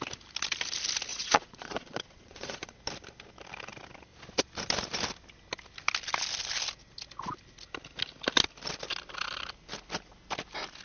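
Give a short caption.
Small metal hardware (nuts, washers and bolts) clinking and being handled on a wooden workbench, mixed with rustling of plastic parts bags and paper, in irregular bursts of clicks and crinkles.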